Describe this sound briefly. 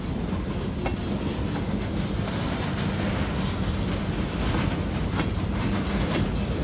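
Loaded freight cars rolling past, their wheels clicking over rail joints against a steady rumble.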